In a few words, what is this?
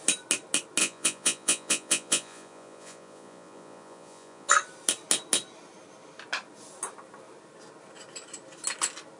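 fishing reel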